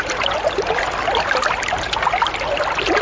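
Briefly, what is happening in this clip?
Water trickling steadily, with many small splashes, like a small stream.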